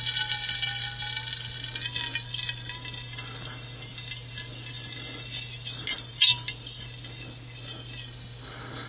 bubbles mono
a sound created from bubbles of sparkling wine
dźwięk stworzony z bąbelków musującego wina
ambience, ambient, atmosphere, atmospheric, bubbles, design, effect, experiment, experimental, sci-fi, sound, sound-design, soundscape, sparkling, wine, wine-glass